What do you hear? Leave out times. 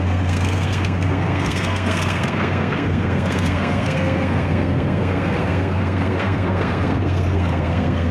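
Track-laying machine and its sleeper wagons at work on the rails.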